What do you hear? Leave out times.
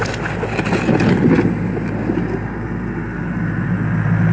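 John Deere 60G compact excavator's diesel engine running steadily under hydraulic load as it digs a trench.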